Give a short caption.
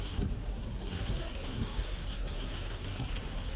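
Rain falling on a moving car while its tyres hiss on the wet road, over a steady low rumble from the car, heard inside the cabin through a dashcam's microphone.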